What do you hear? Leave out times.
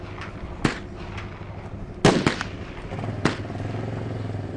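Gunfire from a shooting range.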